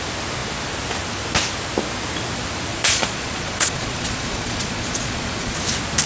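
Wood fire crackling: scattered sharp pops and snaps, about ten of them at irregular intervals, over a faint steady hiss. The loudest pops come about three seconds in and again a little later.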